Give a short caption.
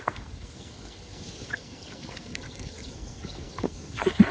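Water sloshing.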